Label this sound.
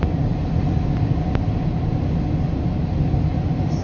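train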